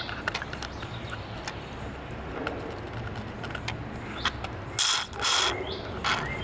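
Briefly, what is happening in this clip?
Oil squirted from a plastic squeeze bottle into open engine cylinders. Small clicks and squeaks of handling come first.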